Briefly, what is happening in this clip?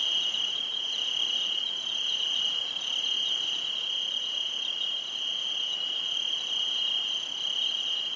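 Crickets trilling: one steady, unbroken high trill.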